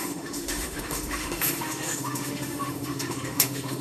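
Steel spoon stirring dry flour in a stainless-steel bowl: scattered light clicks and scrapes of the spoon against the metal, over a steady low hum.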